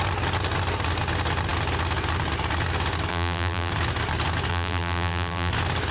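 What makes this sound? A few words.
race car engine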